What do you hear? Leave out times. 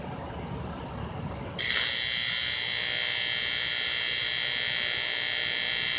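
TIG welding arc buzzing steadily on metal tubing, in two runs.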